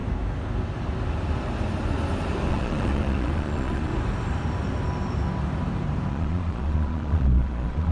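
Busy road traffic: a steady rumble of buses and cars passing along a high street. A brief low thump about seven seconds in.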